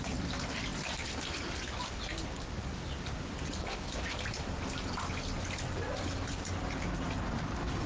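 Shallow water in an inflatable paddling pool splashing and dripping as a Shih Tzu puppy paws and steps in it: quick small splashes in two flurries, thinning out near the end.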